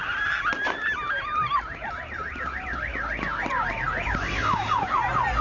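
An emergency vehicle siren yelping, its pitch sweeping rapidly up and down several times a second, switching near the end to a faster run of falling sweeps.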